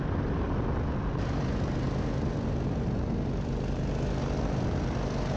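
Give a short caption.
Buckeye Dragonfly powered parachute's engine and pusher propeller running steadily in cruise flight, heard from the pilot's seat.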